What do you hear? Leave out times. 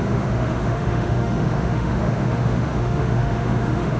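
Steady room tone: a low, even machine hum of the kind made by air handling or air conditioning, with a faint steady tone above it and no other events.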